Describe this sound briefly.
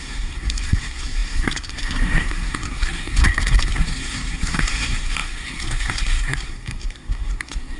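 Skis swishing and hissing through wet, rain-soaked snow on a descent, with a low rumble and scattered sharp clicks and knocks.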